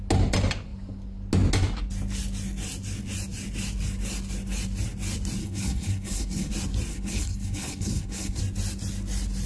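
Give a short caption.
Heavy rust being scraped off an old iron hatchet head with a flat steel blade: a run of quick, sharp, uneven scrapes.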